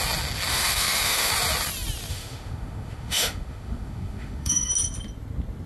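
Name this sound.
electric drill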